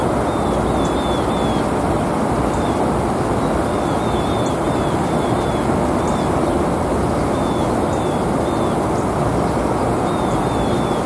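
A small bird calling in runs of short, falling chirps, repeated several times, over a steady background rumble.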